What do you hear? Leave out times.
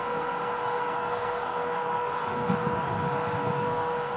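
CNC PCB milling machine's spindle running with a steady high whine as its engraving bit mills isolation traces in a copper-clad board, at a fast 4000 mm/min feed.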